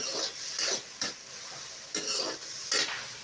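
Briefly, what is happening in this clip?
Spatula scraping and stirring sliced onions and green chillies as they fry in oil in a kadhai.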